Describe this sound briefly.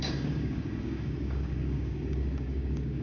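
A motor vehicle's engine running close by, a steady low rumble.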